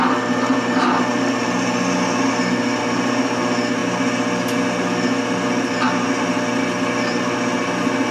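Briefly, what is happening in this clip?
Drill press running steadily while a twist drill cuts into a metal workpiece.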